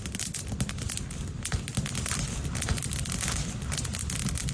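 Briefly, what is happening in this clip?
Wood campfire crackling with many sharp pops, with fish roasting on sticks over the flames.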